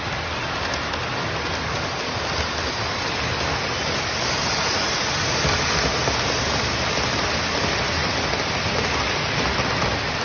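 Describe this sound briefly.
Model freight train rolling along the layout's track.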